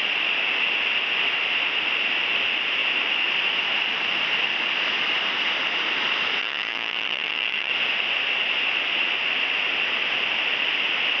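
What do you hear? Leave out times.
River water pouring over a weir and churning into white water below: a loud, steady rush that does not let up.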